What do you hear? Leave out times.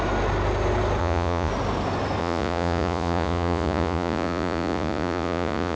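Diesel engine of a heavy tractor-trailer running at low speed as it hauls an E5 series Shinkansen car past.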